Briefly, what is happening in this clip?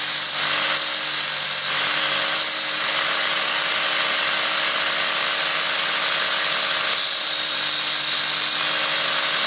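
Homemade belt grinder driven by an angle grinder's motor, running steadily with a whine and the hiss of the sanding belt.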